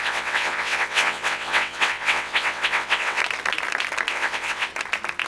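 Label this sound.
applause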